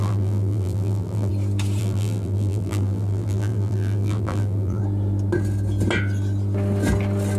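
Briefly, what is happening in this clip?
Engine parts handled on a workbench, with scattered light clicks and knocks over a steady electrical hum.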